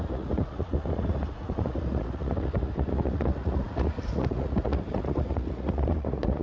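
Wind buffeting the microphone of a camera on a moving vehicle: a loud, continuous low rumble with frequent crackles.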